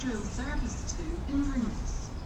Soundscapes > Other
Pitlochry Railwaystation
Once again: the titel says it all: Pitlochry Station. The train from south going to Inverness. Just made it in time to start the recording. Sony PCM-M10 and them binaural Ohrwurm microphones and all that in autumn.
binaural, railway, railwaystation, train